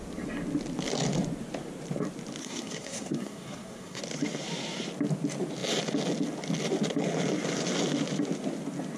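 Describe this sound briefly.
Gloved hands rubbing and pressing a black fabric strip along the top edge of a projection screen: scattered rustling and scratching.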